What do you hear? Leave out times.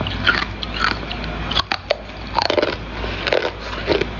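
A person biting and chewing white ice, picked up close to the microphone: rapid, irregular crisp crunches that keep going, with a couple of brief lulls.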